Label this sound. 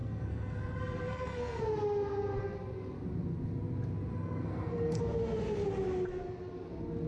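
motorcycle engine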